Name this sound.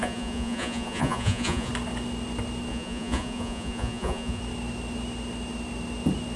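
kitten and dog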